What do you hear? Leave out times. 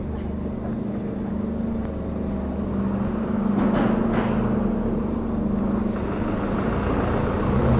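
A motor vehicle's engine running close by.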